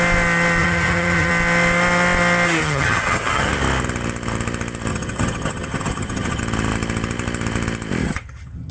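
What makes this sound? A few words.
brush cutter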